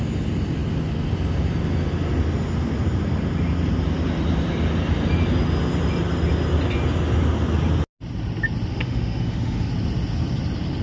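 Liebherr T282 diesel-electric mining haul truck's diesel engine running as the truck drives past, a steady deep hum. It cuts off abruptly about seven and a half seconds in and is followed by a thinner, hissier engine noise from haul trucks further off.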